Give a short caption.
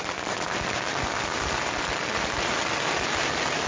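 Long strings of red firecrackers going off in a dense, unbroken crackle of small rapid bangs, starting abruptly and keeping up without a pause.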